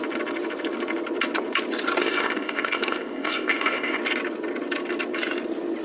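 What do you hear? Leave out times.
A few light clicks and taps as a plastic double socket faceplate is set against a wall and screwed in with a screwdriver, over a steady low mechanical hum from an unseen motor.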